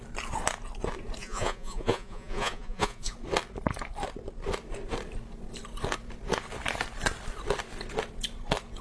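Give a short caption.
Ice chunks coated in passion fruit pulp being bitten and chewed, a fast, irregular run of crisp crunches.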